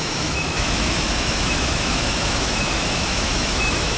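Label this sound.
waterfall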